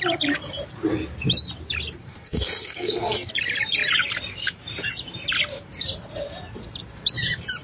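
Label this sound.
budgerigar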